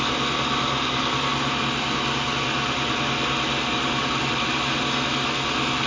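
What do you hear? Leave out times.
Steady machinery hum from a running electric motor, with several fixed tones over a constant hiss that holds an even level throughout.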